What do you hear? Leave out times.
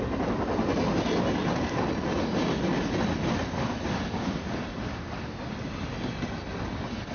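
Empty open-top hopper cars of a short-line freight train rolling past close by, a steady loud rolling noise with the wheels clicking over rail joints.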